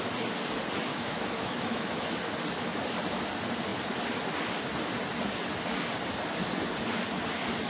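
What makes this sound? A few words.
background noise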